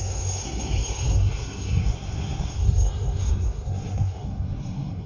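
80mm electric ducted fan of an FMS Integral RC jet in flight, a high steady whine with a fainter lower tone, both dropping in pitch about four seconds in. Under it is a low rumble of wind on the microphone.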